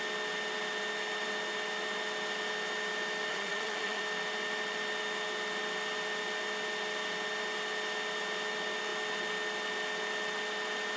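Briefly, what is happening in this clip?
Steady, loud hiss with several constant whining tones on top, unchanging throughout: a continuous mechanical or electrical background noise like a running fan or hair dryer.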